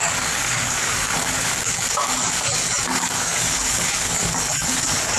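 Onions, peas and freshly added chopped tomatoes sizzling steadily in oil and butter in a nonstick frying pan, with a spatula stirring and scraping through them.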